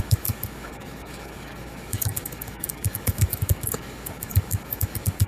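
Typing on a computer keyboard: a quick run of keystrokes, a pause of about a second and a half, then more keystrokes in uneven bursts.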